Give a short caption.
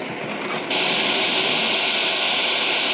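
Handheld gas blowtorch flame burning steadily while heating an aluminium rotor and axle for brazing.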